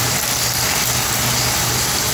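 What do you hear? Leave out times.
Water poured in a steady stream into a frying pan of ash gourd and scrambled egg, splashing as it fills the pan, with a low steady hum underneath.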